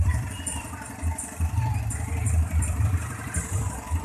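Engine of a decorated road train running at low speed as it rolls past close by, an uneven low rumble.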